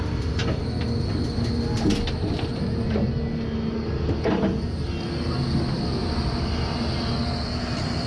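Doosan DX225LCA excavator's diesel engine running steadily under work, with a few sharp metallic knocks from the machine about one and a half, two and four seconds in.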